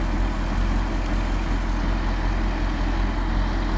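Heavy truck diesel engine running steadily at low revs, a constant low rumble.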